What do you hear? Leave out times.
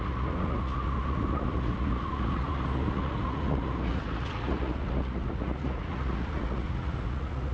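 Motor vehicle running steadily, engine and road noise with a heavy low rumble.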